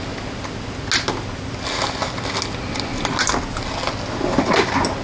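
A few sharp clicks and light taps from small parts and hand tools being handled on a workbench, the loudest about half a second in, with others later.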